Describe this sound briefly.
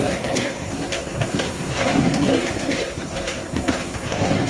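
Tomato packing line running: a conveyor and an automatic labelling machine. It makes a steady mechanical clatter with irregular clicks and knocks as the plastic tubs move along.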